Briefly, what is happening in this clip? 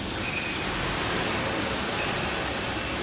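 MIG welding arc crackling and hissing steadily as a wire-fed torch lays a weld on a steel beam.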